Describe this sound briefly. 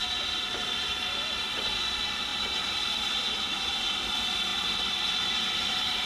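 BR Standard Class 4MT 2-6-4 tank steam locomotive drifting slowly into the station with no exhaust beats: a steady high-pitched hum over a low rumble, growing a little louder as it nears.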